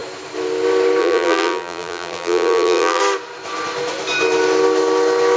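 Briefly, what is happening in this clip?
The steam whistle of 0-6-0 steam locomotive Ohio Power & Light 3 sounds several notes at once in two long blasts, a short one and a last long one: the standard grade-crossing signal.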